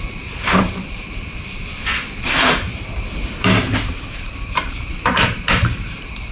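Husqvarna 450 Rancher chainsaw being handled and worked on a wooden bench: a run of short plastic-and-metal clicks and knocks, about eight, the loudest about three and a half seconds in.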